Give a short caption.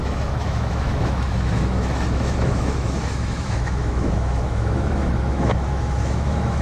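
Ski-Doo Skandic 900 ACE snowmobile engine running steadily while riding over snow, heard from on the sled.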